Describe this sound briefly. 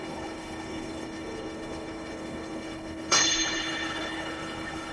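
A steady sustained drone of several held tones.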